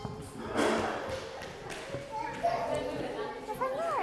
Efford Walk Two: In church - In church